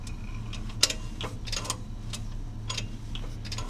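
Light, irregular metallic clicking, a few clicks a second with the loudest about a second in, as the Kohler Command Pro 7 single-cylinder engine is turned over slowly by hand with its valve cover off. A steady low hum runs underneath.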